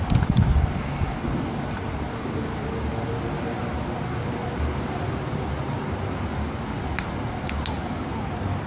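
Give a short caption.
Night insects, crickets, trilling steadily at a high pitch over a soft outdoor hiss.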